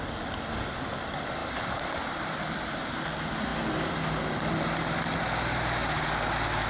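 Land Rover County's V8 engine running as the truck climbs out of the river, its low hum growing louder as it comes closer over the last few seconds. Under it, the steady rush of fast river water and the splash of the wheels through the shallows.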